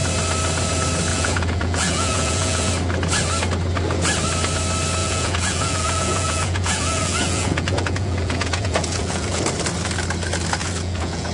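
Japa 405 firewood processor running with a steady low drone, a whine that comes and goes as its chain saw bucks a log, then a stretch of rapid clattering and knocks about two-thirds of the way through as the wood is cut and split.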